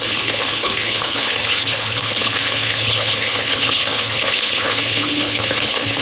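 Sliced onions and freshly added crushed ginger-garlic paste sizzling and crackling in hot oil in a pot, stirred with a silicone spatula. The sizzle eases a little near the end.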